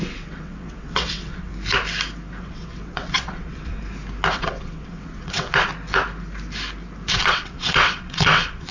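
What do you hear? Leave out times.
Kitchen knife slicing a green bell pepper into strips on a wooden cutting board. It starts with a few scattered cuts.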